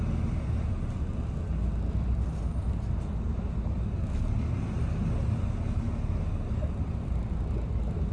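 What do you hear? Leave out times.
Volvo B9TL double-decker bus's six-cylinder diesel engine running under way, with road noise, heard from inside the upper deck.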